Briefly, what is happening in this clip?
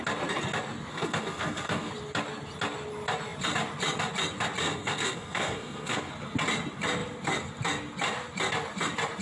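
Hydraulic rock breakers on two crawler excavators (a Doosan DX300LCA and a Hyundai HX340SL) hammering hard rock in rapid, continuous strikes over the diesel engines running.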